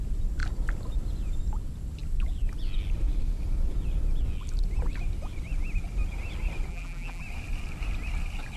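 Low wind rumble on the microphone around a kayak, with scattered small knocks and water trickles. From about two and a half seconds in, a thin, wavering high tone runs on to the end.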